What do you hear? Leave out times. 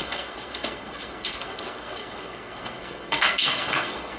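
Stylus tapping and scraping on an iPad's glass screen while a word is handwritten: a string of light clicks.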